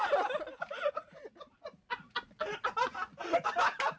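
People laughing in short, breathy bursts just after taking a shock from an electric fence.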